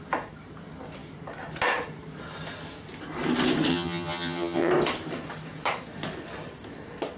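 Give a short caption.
Hand tool and fingers knocking, clicking and scraping against a bonsai pot and its soil while the tree is settled in: a series of separate clicks.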